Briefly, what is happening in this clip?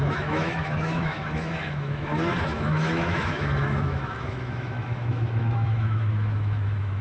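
A vintage Polaris snowmobile's two-stroke engine running out on a ride, its pitch rising and falling.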